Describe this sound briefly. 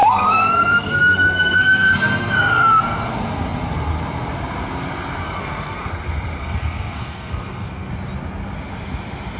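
Siren of a 2019 KME Panther fire pumper wailing.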